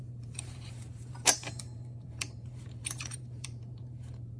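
A few light metal clicks and clinks from the steel holder block and tools being handled while a hot-stamping machine's die holder is reassembled, with one sharp click a little under one and a half seconds in. A steady low hum runs underneath.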